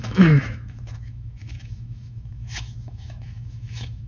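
Yu-Gi-Oh trading cards being flipped through by hand, a few soft slides and flicks about a second apart, after a brief low voice sound at the start.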